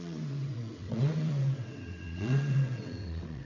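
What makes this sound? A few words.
car engine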